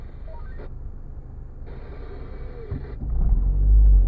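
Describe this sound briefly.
Car heard from inside its cabin: a low, quiet engine rumble while stopped.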